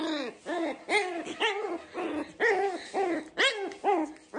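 A puppy giving a string of short, high-pitched yips, about two a second, each call rising and then falling in pitch.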